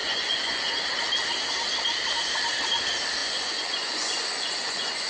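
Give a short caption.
Outdoor insect and bird ambience.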